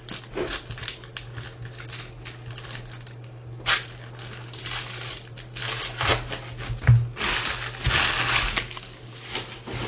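Foil wrapper of a Panini Certified basketball card pack crinkling as it is handled, with scattered clicks of cards and packs on the table. The crinkling is densest in the second half.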